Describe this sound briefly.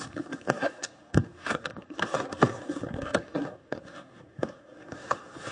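A cardboard photograph box being opened by hand, a run of clicks and crinkles.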